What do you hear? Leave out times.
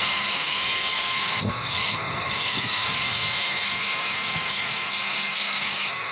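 Electric angle grinder running with an abrasive disc against a steel axe head, grinding the rust off to bright metal: a steady high whine with a hiss of grinding.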